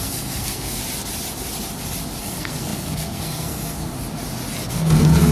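Whiteboard duster wiping marker writing off a whiteboard: a steady rubbing that grows louder about five seconds in.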